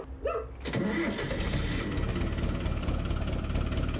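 Small tractor's diesel engine starting about a second in, then running steadily at idle.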